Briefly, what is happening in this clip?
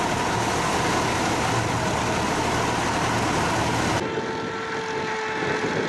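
Tractor engine running with a tractor-drawn pumpkin seed harvester working.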